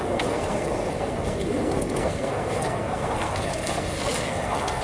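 Steady rushing of wind on the microphone and waves against a small wooden outrigger boat, with a few light ticks of a knife on a wooden cutting board as squid is chopped.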